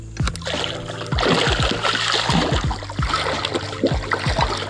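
A hooked catfish splashing and thrashing at the water's surface as it is reeled in against the bank, in irregular sloshes with one sharp splash about two seconds in.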